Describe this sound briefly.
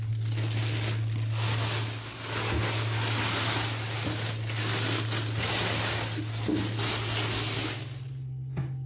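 Plastic produce bags crinkling and rustling as they are pulled out of a refrigerator's shelves and drawers, over a low steady hum.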